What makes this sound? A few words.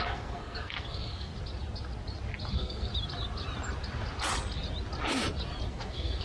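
birds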